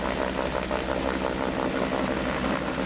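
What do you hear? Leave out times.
Helicopter lifting off and climbing away, its engine running steadily under a rapid, regular beat from the rotor blades.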